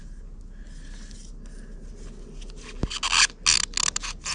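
Metal track hinge plate being worked by hand onto the end of a rubber track belt: a click about three seconds in, then a run of short scrapes as the plate rubs against the belting.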